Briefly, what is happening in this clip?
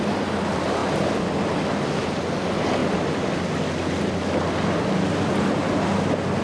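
High-horsepower outboard engines on passing powerboats running at speed, a steady drone mixed with the rush of spray and breaking waves, and wind buffeting the microphone.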